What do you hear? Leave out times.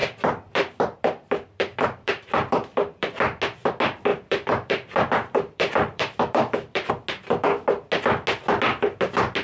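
Zapateo footwork: boot heels striking and soles scraping a wooden floor in a fast, unbroken run of strikes. This is the Bonito step of the malambo, heel and scrape in turn, danced at speed.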